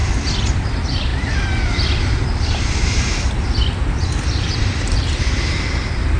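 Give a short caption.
Heavy, quick breathing of a person who is out of breath, close to the microphone, over a steady low rumble on the microphone.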